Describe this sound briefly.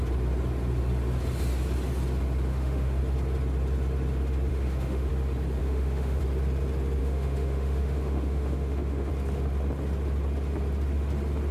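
A vehicle engine running steadily while on the move.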